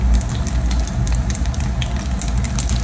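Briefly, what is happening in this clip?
Oil sizzling and crackling steadily around a ground-beef omelette patty frying in a shallow pan, with many small pops, over a low steady hum.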